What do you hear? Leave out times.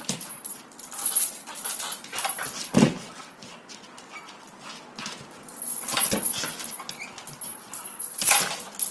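A dog tugging and leaping at a rope toy hung from a tree, making dog noises along with scuffs and clicks from its paws and the rope, in irregular bursts with louder flurries of activity several times.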